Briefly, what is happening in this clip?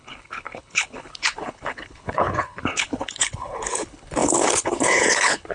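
Close-up eating of spicy instant ramen with chonggak (ponytail radish) kimchi: utensils clicking against the bowl, chewing and crunching.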